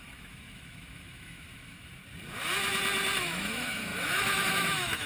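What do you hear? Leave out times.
A group of sport motorcycle engines revving as the bikes move off together.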